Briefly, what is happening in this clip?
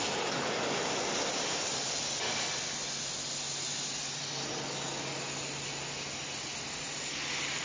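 Cut steel parts clanking and ringing as they are handled on the laser cutter's metal bed slats.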